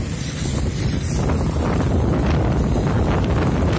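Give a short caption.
Walk-behind power trowels ('helicopters') with small petrol engines running steadily, their rotating blades floating and finishing a concrete slab.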